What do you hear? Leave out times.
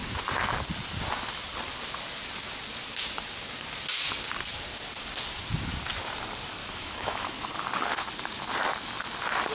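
Footsteps walking outdoors, a steady run of short crunching ticks.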